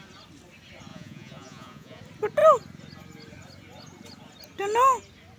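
A kitten meowing twice: a short meow about two and a half seconds in, then a longer meow that rises and falls in pitch near the end.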